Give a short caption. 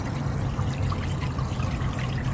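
Water pouring steadily from the outlet of a corrugated copper downspout and splashing into a pool of water in a basin, with small scattered drips and splashes, over a low steady hum.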